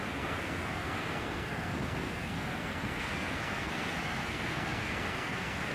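Muddy flash-flood torrent rushing down a river channel: a loud, steady rush of churning water, its tone shifting slightly about three seconds in.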